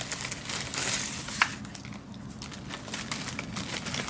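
Paper and plastic craft supplies crinkling and rustling as they are handled and set down, with scattered small ticks and taps.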